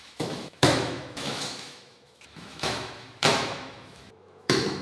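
Large cardboard shipping box being yanked open by hand: a series of about six sharp cardboard thumps and scrapes, each fading within half a second or so.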